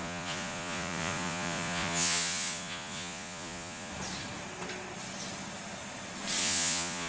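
Tissue-paper converting machine running with a steady hum and scattered clicks, broken twice, about two seconds in and again about six seconds in, by a short sharp hiss of compressed air venting from its pneumatic cylinder.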